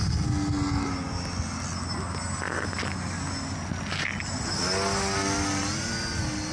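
Electric motor and propeller of a 1100 mm foam RC Cessna 162 model airplane droning in flight, its pitch sliding down and up about two-thirds of the way through, over a thin high whine.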